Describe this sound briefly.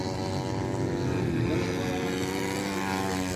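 Several small 110 cc racing motorcycles lapping a dirt oval at high revs, their engines rising and falling in pitch as they brake into and power out of the turns.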